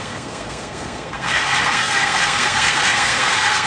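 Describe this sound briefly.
Hand sanding of cured Bondo body filler on a steel motorcycle gas tank with a fine foam sanding block.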